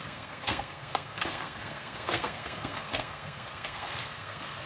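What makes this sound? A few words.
knocking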